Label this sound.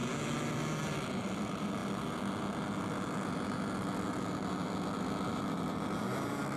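model aircraft engine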